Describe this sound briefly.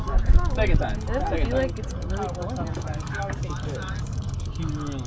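Fishing reel being cranked slowly and steadily.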